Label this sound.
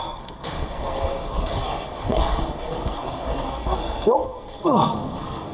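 airsoft gun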